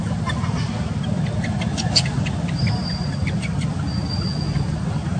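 Outdoor background noise: a steady low hum like a distant engine, with scattered light clicks, one sharp click about two seconds in, and two short, steady, high-pitched whistles near the middle and end.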